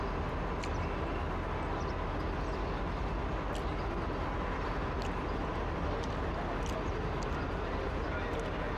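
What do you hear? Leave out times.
Steady outdoor background hum and noise with faint distant chatter, broken by a few light clicks.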